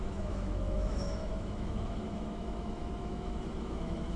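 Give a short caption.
Scania K230UB city bus heard from inside the passenger cabin while driving: a deep engine and road rumble with a whine that slowly rises and falls as the bus speeds up and slows.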